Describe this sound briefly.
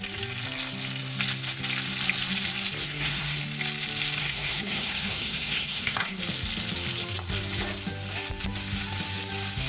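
Garlic, onion and tomato sizzling in hot oil in a steel wok, stirred and turned with a metal spatula that knocks now and then against the pan.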